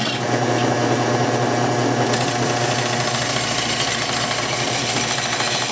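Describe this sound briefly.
Homemade wood lathe spinning a green-wood bowl while a bowl gouge hollows out the inside: a steady motor hum under the continuous hiss of the gouge cutting and peeling off chips.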